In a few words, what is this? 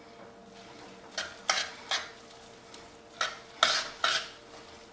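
tongs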